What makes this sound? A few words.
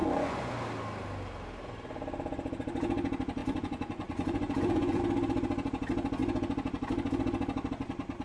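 golf cart engine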